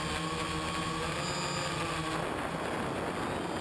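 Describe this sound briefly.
Motor of a radio-controlled aircraft running steadily, heard loud and close from its onboard camera with wind rushing over the microphone.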